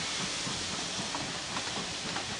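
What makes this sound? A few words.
steam train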